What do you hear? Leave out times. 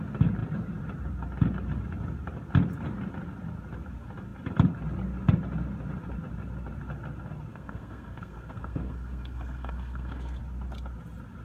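Distant fireworks shells bursting.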